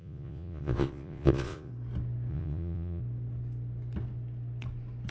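Hands handling and stripping the wires of a power cable: a few scattered sharp clicks, the loudest about one and a half seconds in, over a steady low hum that comes in at the start.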